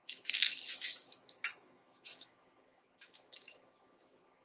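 Crisp homemade tortilla pieces crushed by hand into the bottom of a soup bowl: a cluster of crackling crunches in the first second and a half, then a few shorter, fainter ones.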